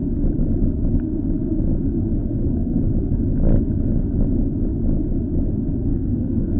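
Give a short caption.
Steady low wind and road rumble on the microphone of a camera riding on a moving bicycle.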